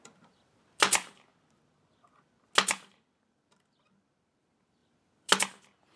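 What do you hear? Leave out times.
Pneumatic nail gun driving nails into OSB panels.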